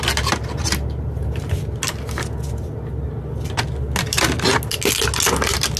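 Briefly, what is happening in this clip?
Unboxing packaging being handled: scattered rustles and clicks from a paper instruction leaflet.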